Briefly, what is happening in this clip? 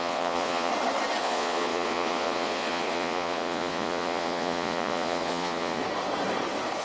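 Double-stack container train's well cars rolling past close by: a loud, steady rumble and clatter of steel wheels on the rails.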